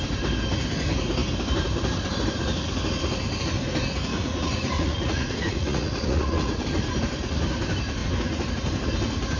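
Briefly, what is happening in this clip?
Freight train passing.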